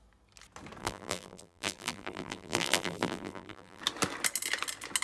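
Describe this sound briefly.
Dry dog kibble clattering into a stainless steel bowl, with the plastic food bag rustling.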